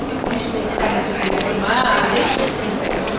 Innere Stadt, Graz, Austria - green boots, walking, listening walls